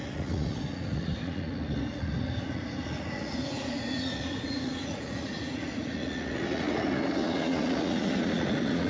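BNSF intermodal freight cars loaded with highway trailers rolling past at speed: a steady rumble of steel wheels on rail with thin high wheel squeal over it, growing louder about six seconds in.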